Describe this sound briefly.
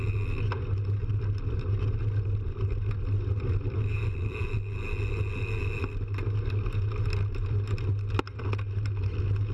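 Mountain bike rolling over a dirt trail, heard from a camera mounted on the bike: a steady low rumble of wind buffeting and knobby-tyre noise.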